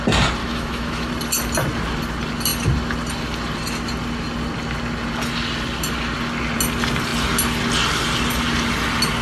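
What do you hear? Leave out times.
Teriyaki sauce sizzling softly in a hot frying pan of chicken thighs, with scattered clinks of metal tongs against the pan as the pieces are turned.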